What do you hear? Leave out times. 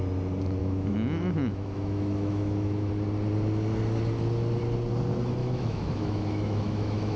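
Motorcycle engine running steadily while riding in traffic.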